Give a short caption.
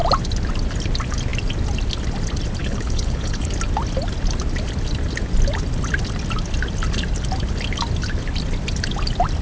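Steady trickle of running water, with many small scattered ticks and drips.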